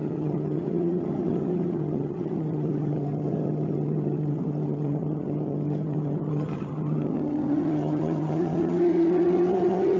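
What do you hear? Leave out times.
Ford 5.0L Coyote V8 in an SN95 Mustang race car running hard on track, heard from inside the car.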